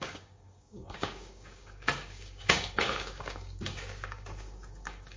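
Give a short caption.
Handling of a CD's packaging and its paper lyric sheets: paper rustling and scattered sharp clicks of the case.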